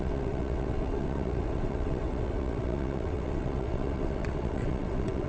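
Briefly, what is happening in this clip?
Airbus A330-900neo's Rolls-Royce Trent 7000 turbofan engines running in flight, heard inside the cabin beside the wing. The engine noise is a steady, even sound with several steady tones held over it.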